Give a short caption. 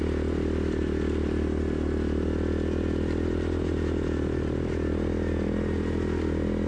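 CFMoto 450S ATV engine running under way at a fairly steady speed, its pitch rising and falling a little with the throttle a few times.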